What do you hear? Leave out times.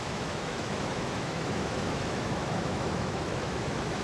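Heavy typhoon surf breaking on a rocky coast, with storm wind.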